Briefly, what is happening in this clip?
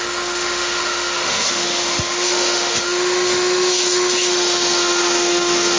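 Hoover Dial-A-Matic U6039 upright vacuum's clean-air motor running steadily in tool mode.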